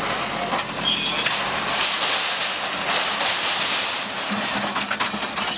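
Backhoe loader's diesel engine running under load as its front bucket breaks into a stone wall, with sharp knocks and crunching of masonry. The engine note drops back and rises again about two-thirds of the way through as the machine pulls away.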